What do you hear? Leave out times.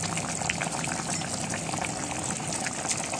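Thick chicken curry simmering in an open steel pot, bubbling and sputtering with a steady run of small pops.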